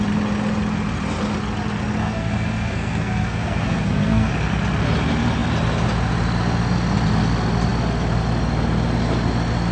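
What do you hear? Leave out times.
Diesel engines of modified Kubota tractors running under load while pushing sand.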